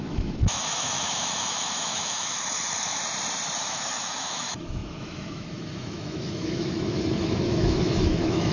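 JetCat microjet turbine running at high power on a static test stand: a steady jet roar and hiss. About four and a half seconds in, its high whine drops in pitch and then holds steady.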